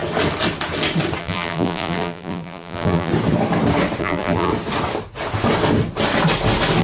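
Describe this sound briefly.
Packing paper and a cardboard parcel box rustling and crinkling as items are dug out and unwrapped by hand, in irregular bursts with a few louder crinkles.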